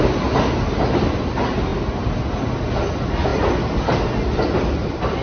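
New York City subway train running through the station: a steady loud rumble of motors and wheels, with repeated clatter as the wheels pass over rail joints.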